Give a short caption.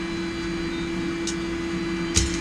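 A small lit forge hums steadily.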